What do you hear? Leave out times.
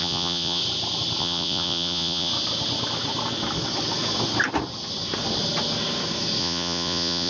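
Small boat's outboard motor running at idle under a steady high hiss.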